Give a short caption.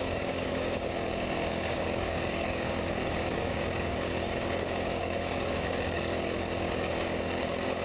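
Onboard sound of a caged racing kart's small engine running hard under way, a loud, steady drone whose pitch rises and falls only slightly.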